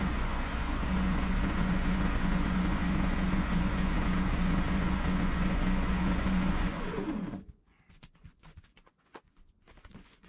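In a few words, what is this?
lathe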